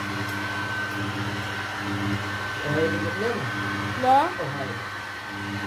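Handheld hair dryer running steadily, blowing on a dog's fur, its motor giving a constant whine over the rush of air. Over it, rising-and-falling vocal calls come twice, about halfway through and loudest near the end.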